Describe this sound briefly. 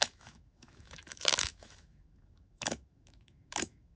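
Hands squeezing and kneading a watery, jiggly milky-clear slime, making wet clicks, pops and squelches.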